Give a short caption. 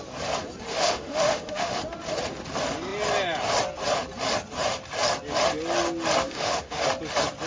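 Two-man crosscut saw cutting through a log.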